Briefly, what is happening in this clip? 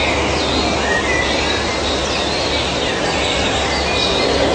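Nature ambience: many short, high-pitched bird calls and chirps over a steady background hiss.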